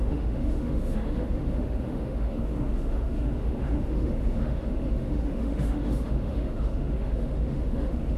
on a train to Poznan
recorded between two stations
2 September 2010, 12:49